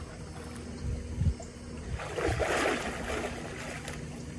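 Pool water splashing and sloshing as a swimmer strokes through it, loudest for about a second near the middle.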